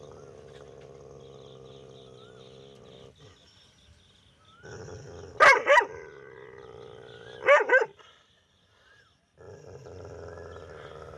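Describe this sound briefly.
Dog barking.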